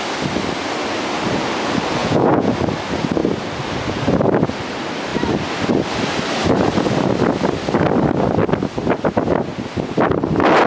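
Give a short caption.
Hurricane-force wind rushing through trees in gusts, swelling and easing.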